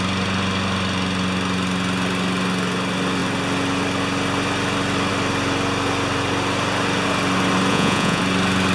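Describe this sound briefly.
Honda HRR216 mower's single-cylinder four-stroke engine catching and running steadily, with no air filter fitted. It is burning off oil that seeped into the cylinder while the mower sat on its nose.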